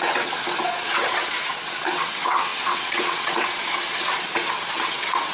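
Sliced shallots sizzling as they fry in oil in an aluminium pressure cooker, stirred with a wooden spoon that scrapes and knocks against the pot at irregular moments.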